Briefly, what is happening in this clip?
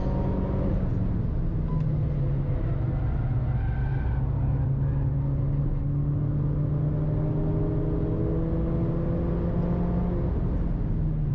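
Mini Cooper's engine heard from inside the cabin under hard acceleration, the revs climbing and falling back at each gear change several times over, with a steady rumble of road and wind noise underneath.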